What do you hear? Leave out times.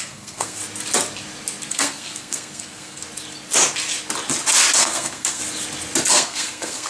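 A large cardboard shipping box being opened: plastic packing straps cut, the taped top seam slit and the cardboard flaps pulled open and folded back, giving a run of irregular sharp snaps, scrapes and rustles.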